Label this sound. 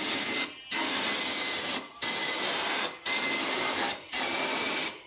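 spray gun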